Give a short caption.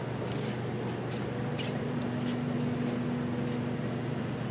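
Steady low hum inside a C751B train car standing at a platform with its traction motors silent, with a few faint clicks.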